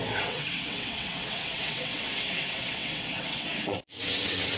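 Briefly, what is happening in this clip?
Oil sizzling in a steel wok as eggs fry, a steady hiss with several short clinks of a metal spatula against the wok.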